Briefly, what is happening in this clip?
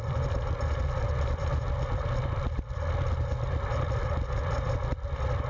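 Wind buffeting the microphone of a handlebar-mounted camera on a road bike riding at speed, a steady heavy rumble, with tyre and road vibration from rough asphalt underneath.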